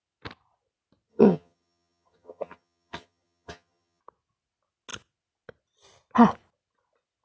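A woman eating very spicy chili-sauced cilok, with short breathy voiced sounds from the burning heat: two louder ones falling in pitch, about a second in and again near the end. Between them come scattered wet mouth clicks and smacks from chewing.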